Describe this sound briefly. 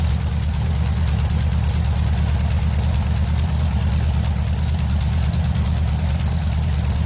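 Air-cooled Volkswagen-type flat-four engine idling steadily on a test stand through short open exhaust stubs.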